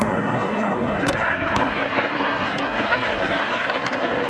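Jet engines of a three-ship formation of Turkish Stars Canadair NF-5 jets passing overhead, a steady rushing jet noise.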